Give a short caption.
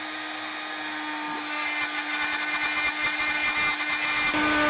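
Router spindle of a hobby CNC machine running at a steady pitch, its quarter-inch flat bit cutting slots into pine.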